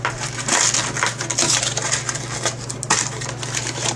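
Foil trading-card pack wrapper being torn open and crumpled in the hand, in short irregular crackles.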